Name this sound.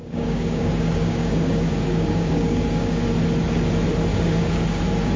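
noise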